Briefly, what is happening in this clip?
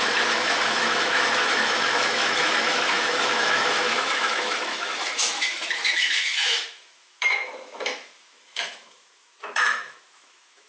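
1940 Sheldon 11-inch lathe's U-type underdrive running in low speed: motor, belts and pulleys in the pedestal turning steadily.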